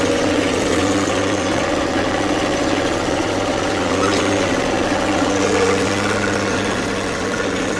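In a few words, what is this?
tractor engine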